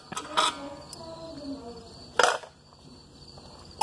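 Metal-on-metal handling noise from a 5 hp Briggs & Stratton flathead engine's cylinder head as its head bolts are worked out: a few separate short clinks and scrapes, the loudest near the end.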